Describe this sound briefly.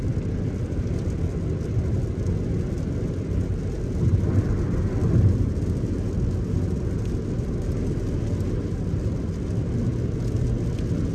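Steady low road rumble heard from inside a car travelling at highway speed: tyre and engine noise.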